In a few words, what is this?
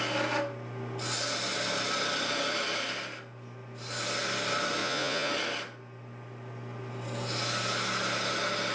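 wood lathe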